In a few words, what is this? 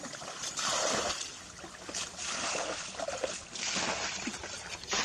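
water splashing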